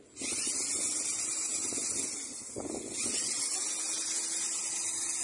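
Powerhouse electric drain cleaner motor switching on about half a second in, spinning up and running steadily with a high whine as it turns its spiral cable; the level dips briefly near the middle, then comes back up.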